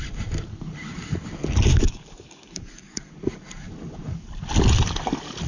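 Wind buffeting the microphone: a low rumble with two strong gusts, about two seconds in and near the five-second mark, and a few faint clicks in the calmer spell between them.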